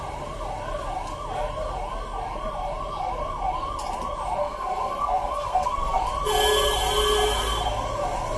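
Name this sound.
siren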